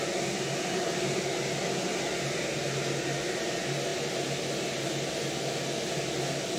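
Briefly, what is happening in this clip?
Hose-type hair dryer blowing steadily, an even rush of air over a constant motor hum.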